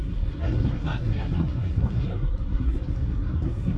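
Wind buffeting the microphone of a camera carried on a moving bicycle, a steady low rumble. A person talks indistinctly through the first half or so.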